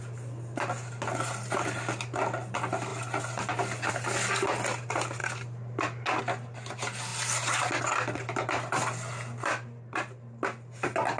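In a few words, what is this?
handling objects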